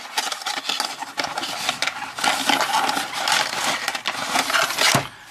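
Cardboard flashlight box being opened by hand: the end flap is pried up and the contents slid out, with irregular scraping, rustling and small clicks of cardboard and plastic. There is one sharper tap near the end.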